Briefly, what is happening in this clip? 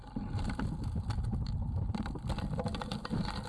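Gas-powered gold suction dredge working, heard underwater: a loud, steady low drone of the dredge's engine and pump, with gravel and stones clicking and knocking as they are sucked into the nozzle and shifted by hand.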